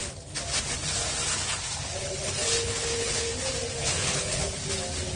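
Thin plastic food-handling gloves rustling and crinkling as hands press and flatten soft mochi dough, with faint held tones underneath.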